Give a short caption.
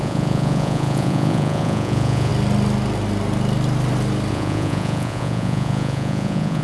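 Dogs play-growling while they wrestle: a continuous low, rumbling growl that keeps shifting up and down in pitch.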